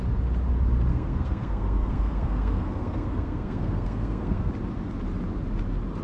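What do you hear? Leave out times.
City street traffic, cars passing, over a steady low rumble.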